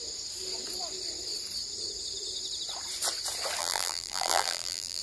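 Steady high drone of crickets or cicadas, with a hooked largemouth bass splashing and thrashing at the water surface from about two and a half seconds in, several splashes, the loudest near the end.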